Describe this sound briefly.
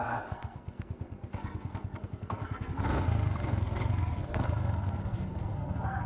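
Yamaha Sniper 150's single-cylinder four-stroke engine idling.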